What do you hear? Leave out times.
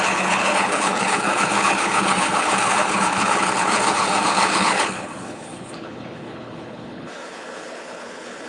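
Metal lathe turning the outside of a ductile iron blank, with a steady machining noise of the tool cutting the spinning part.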